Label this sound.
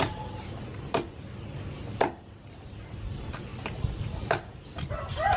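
cleaver chopping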